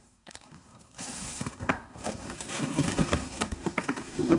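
Cardboard box being opened and a plastic-wrapped egg storage container pulled out, the plastic bag crinkling. A couple of sharp clicks come first, then dense crinkling and crackling from about a second in.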